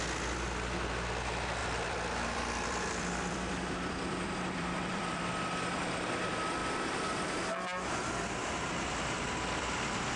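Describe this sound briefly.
Tractor diesel engines running as a line of tractors drives past one after another, a continuous low engine rumble with faint whining tones coming and going and a couple of short knocks.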